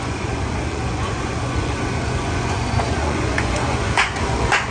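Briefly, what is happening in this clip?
Sharp metallic clinks with a short ring, in irregular clusters of two to four, over a steady hum of street noise: metal utensils striking steel pots or plates.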